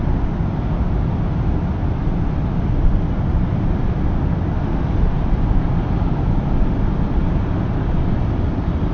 Crewe St, Seahouses, UK - Starling flocking soundscape ...
Starling flocking soundscape ... lavalier mics clipped to sandwich box ... starlings start arriving in numbers 13:30 + ... lots of mimicry ... clicks ... creaks ... squeaks ... bird calls from herring gull ... redshank ... oystercatcher ... lesser black-backed gull ... lots of background noise ... some wind blast ...